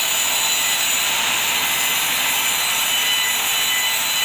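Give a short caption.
Sawmill bandsaw ripping a teak log lengthwise into boards: a steady, loud rasping of the blade cutting through the wood over the machine's running.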